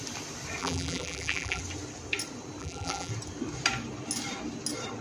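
A spatula scraping and tapping against a non-stick frying pan as cooked rice is pushed out onto a plate: faint, scattered light clicks.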